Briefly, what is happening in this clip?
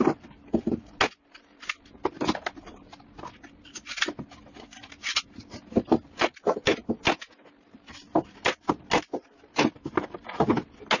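Manual staple gun firing staples through a plastic tarp into wood.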